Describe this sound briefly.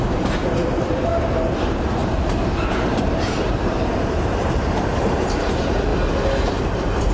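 Freight train of hopper wagons rolling past close by: a steady rumble of steel wheels on rail, with occasional clacks as the wheels cross the rail joints.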